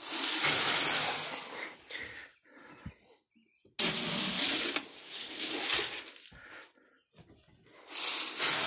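Corn and feed pellets being poured from a bucket into a feed trough: three rushing, hissing pours of about two seconds each, with short pauses between.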